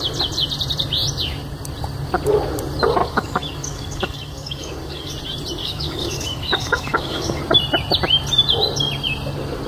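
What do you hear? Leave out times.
A flock of chickens clucking and calling, with short rapid clucks and bursts of high chirping calls several times over.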